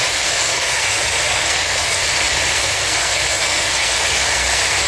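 Diced pork with onion, garlic and lemongrass frying in a pan: a steady sizzle.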